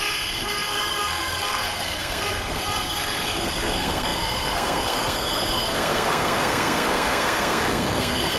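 Many car and scooter horns honking at once, several tones overlapping, in celebration. The horns give way to a dense wash of street and traffic noise in the middle and come back near the end.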